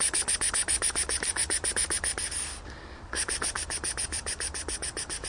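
A person calling cats with a rapid, hissing "ks-ks-ks", about seven short bursts a second, in two long runs with a brief break about three seconds in. It is a call that brings cats running.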